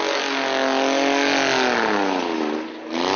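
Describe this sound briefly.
BMW car engine held at high revs during a smoky burnout.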